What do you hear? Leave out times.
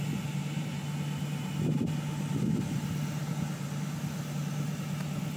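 Car engine idling steadily, a low even hum, with a few brief knocks.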